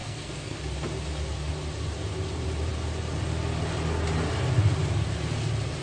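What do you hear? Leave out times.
Vegetables sizzling in a wok while a metal spatula stirs them, scraping the pan, over a steady low hum.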